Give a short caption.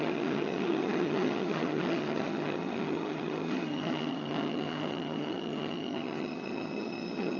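New York City Subway R160 train with Alstom propulsion pulling into the station and braking to a stop.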